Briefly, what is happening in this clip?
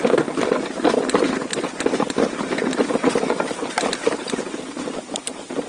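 Mountain bike rolling down a cobbled stone track.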